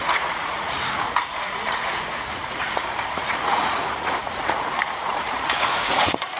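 Ice hockey skates scraping and carving on rink ice, with scattered sharp clacks of sticks and puck. A louder sharp knock comes near the end.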